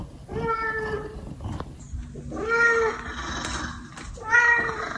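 F2 Savannah cats meowing three times, separate calls about two seconds apart: begging for their chicken.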